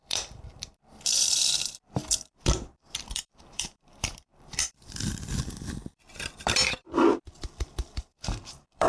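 Close-miked kitchen prep: a rapid series of sharp clicks, knocks and metallic clinks from a stainless-steel garlic press being handled, opened and closed. There is a short hiss near one and a half seconds in and a softer squelching stretch around the middle as garlic is squeezed through the press.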